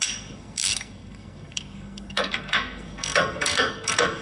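A couple of metal clinks, then a hand ratchet clicking in short, quick strokes from about halfway, as it runs a castle nut down onto an upper ball joint stud.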